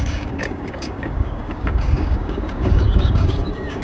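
Outdoor ambience: faint bird calls over a steady low rumble that grows louder about three seconds in.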